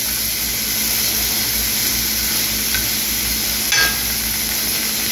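Teriyaki-glazed SPAM slices sizzling steadily on a steel flat-top griddle. About four seconds in, the metal spatula gives one sharp clink against the griddle.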